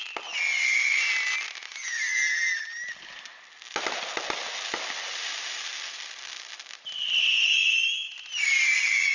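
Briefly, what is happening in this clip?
Fireworks going off, with repeated sharp bangs and crackling.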